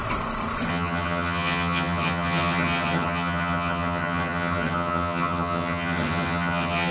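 Desktop diode laser engraver running as it engraves: a steady motor hum from the machine that swells and fades every second or so as the laser head moves back and forth.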